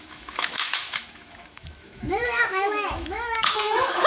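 Toy foam-dart blaster firing: a quick run of sharp snaps about a second in and another snap near the end. Between the snaps a person's voice calls out in a drawn-out, rising and falling tone.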